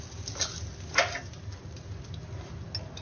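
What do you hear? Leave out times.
A wooden spatula stirring a thick tomato-and-spice masala in a nonstick kadai, with irregular knocks and scrapes against the pan, over a steady low hum.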